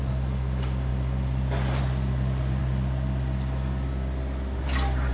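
Heavy machinery's diesel engine running steadily, a low even drone that swells louder briefly near the end.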